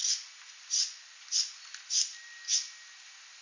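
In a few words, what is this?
vegetable peeler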